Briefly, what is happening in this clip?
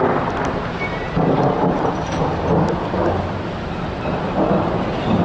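Thunder rumbling in rolling surges over steady rain.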